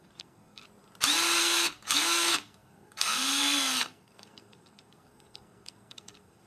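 Ryobi 18V One+ cordless impact driver spinning free with no load in three short trigger pulls: each time the motor whine rises quickly and holds, the third lower in pitch. A few faint clicks follow near the end.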